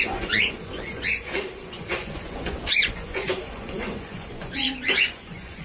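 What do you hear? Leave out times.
Cockatiels chirping.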